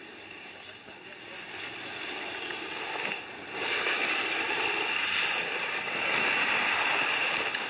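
Skis hissing and scraping over packed snow as skiers carve down the slope. The hiss grows louder about one and a half seconds in and is strongest in the middle and late part.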